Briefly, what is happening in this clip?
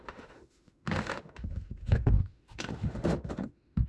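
Diagonal cutters snipping the wires and connectors off a vacuum cleaner motor, with irregular clicks, snaps and the clatter of hand tools and wire offcuts set down on the cart's tray.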